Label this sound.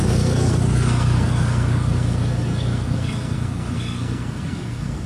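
vehicle engine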